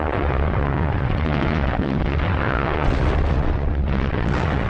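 Continuous battle noise of artillery fire and explosions, blended into a dense, steady rumble with no single shot standing out.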